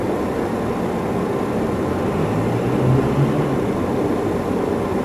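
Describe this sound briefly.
Steady low rumbling background noise.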